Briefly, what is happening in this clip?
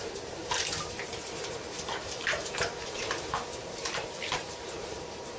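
A ferret paddling and scrabbling through shallow soapy water in a bathtub, making scattered small splashes and patters.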